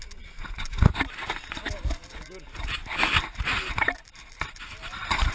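Excited, unintelligible shouting from several people, with two heavy thumps about one and two seconds in.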